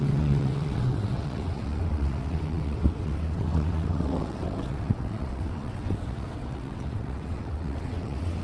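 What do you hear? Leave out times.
City street traffic on wet pavement: vehicles passing with tyre hiss and engine rumble.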